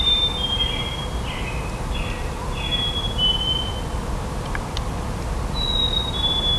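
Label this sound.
songbird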